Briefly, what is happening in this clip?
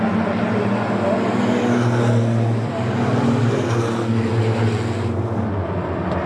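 A pack of compact-sedan race cars running laps on a short oval, their engines revving and easing through the turns.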